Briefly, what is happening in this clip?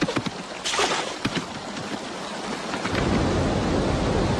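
Fast river water rushing steadily.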